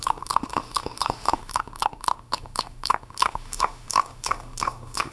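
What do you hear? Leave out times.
Human mouth sounds, a fast run of tongue and lip clicks, pops and smacks, made into hands cupped around the mouth right at a microphone, with the cupped hands giving them a hollow tone.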